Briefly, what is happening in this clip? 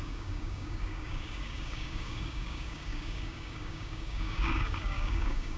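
Wind buffeting the camera's microphone during a paraglider flight: a steady low rumble.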